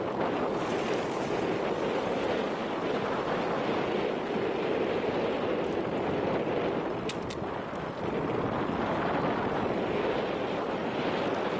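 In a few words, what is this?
wind noise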